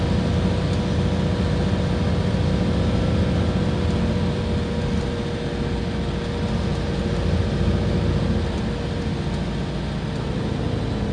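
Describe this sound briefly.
Iveco Crossway Line bus under way, its engine running steadily as a low drone with a thin whine that drifts slowly in pitch, over road rumble.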